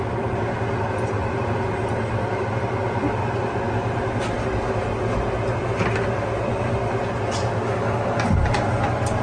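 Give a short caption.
Steady whirring hum of a kitchen stove's exhaust fan, with a few faint clicks as cooking oil is poured from a plastic bottle into a pan.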